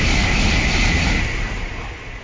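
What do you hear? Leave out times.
N700-series Tokaido Shinkansen Nozomi trains passing straight through a station at full speed: a loud rush of air and wheel noise.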